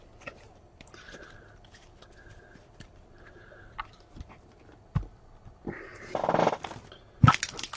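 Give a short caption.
Trading cards being handled: faint flicks and rustles as a stack of cards is thumbed through.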